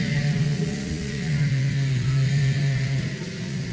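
Strimmers (string trimmers) running steadily, their motor pitch wavering slightly up and down.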